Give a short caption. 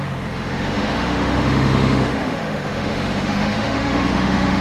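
Jeep TJ engine revving up and down again and again as it crawls over rock ledges.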